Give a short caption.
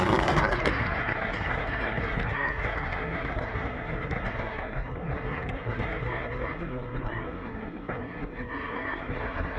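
Wind rushing over the microphone of a Honda sportbike rider at road speed, with the bike's engine running under it, its pitch slowly rising and falling.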